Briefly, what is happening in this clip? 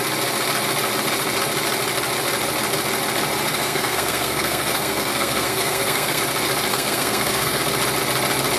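Restored vintage Elgin sewing machine, driven by a Singer add-on motor and belt, running steadily while stitching through denim.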